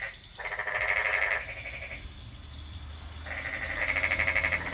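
A chorus of frogs croaking in rapid pulsed calls, in bouts of about a second, with the loudest bouts from about half a second to one and a half seconds in and again from about three and a half seconds in.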